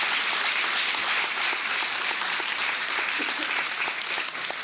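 Audience applauding: a dense, steady clatter of many hands clapping that eases slightly near the end.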